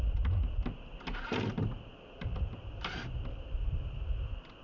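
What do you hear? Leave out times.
Handheld power drill whirring in several short bursts.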